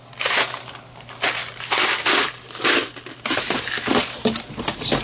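Plastic packaging and a plastic bag crinkling and crackling in irregular bursts as items are handled and rummaged through. It starts under half a second in.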